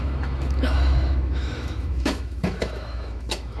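Several sharp knocks in the second half: a small toy spade striking a plastic drink bottle on concrete steps. They follow a stretch of rustling and low rumble from handling.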